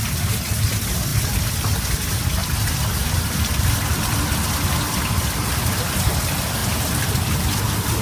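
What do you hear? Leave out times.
Steady rushing noise like running water or rain, over a fluttering low rumble.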